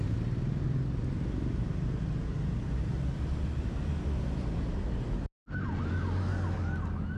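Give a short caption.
Steady traffic and road noise from riding in city traffic.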